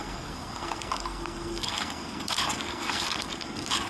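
A pot of kalguksu noodles boiling on a portable gas camping burner, with a faint steady hiss. From about two and a half seconds in, chopsticks stir the noodles, scraping and clicking against the pot.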